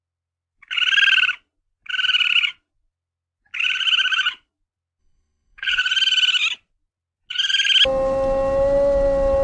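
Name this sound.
raccoon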